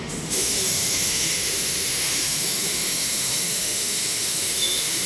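Aerosol can of chain lubricant spraying onto a motorcycle chain: a steady, continuous hiss that starts about half a second in.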